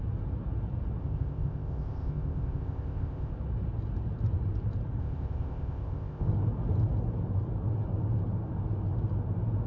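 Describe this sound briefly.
Car on the move.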